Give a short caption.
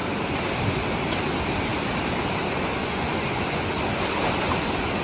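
Fast mountain river rushing over rocks, a steady noise of white water.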